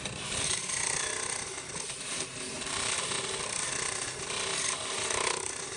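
A tool abrading wood: a steady, rasping noise that starts about half a second in and cuts off suddenly near the end.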